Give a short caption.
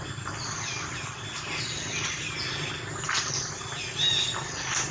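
Forest ambience.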